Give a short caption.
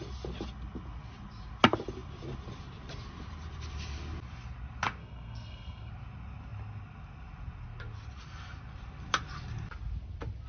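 Thin wooden rolling pin rolling and rubbing over dough on a round wooden board, with sharp wooden clicks and knocks now and then, about eight in all.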